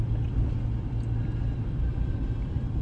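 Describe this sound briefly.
Steady low rumble and hum of a car's engine and road noise, heard from inside the cabin while the car drives slowly.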